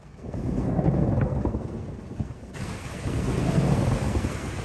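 Thunderstorm: thunder rumbling in two long rolls, with a steady hiss of rain cutting in suddenly a little under three seconds in.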